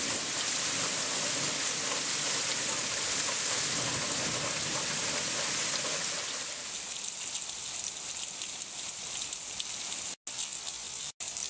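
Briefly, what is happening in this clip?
Steady rain falling in a thunderstorm.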